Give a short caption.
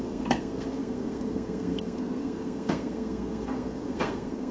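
Spatula folding thick cake batter in a glass mixing bowl: wet squishing with irregular sharp taps and scrapes against the glass.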